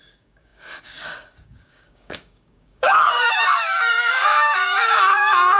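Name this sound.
scream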